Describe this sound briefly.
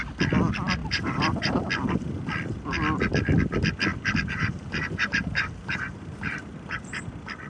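Flock of domestic ducks quacking.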